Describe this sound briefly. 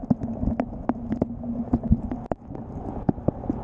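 A Honda Dash 125 motorcycle ridden through heavy rain on a flooded road. There is a low rumble of wind and rain knocking on the microphone.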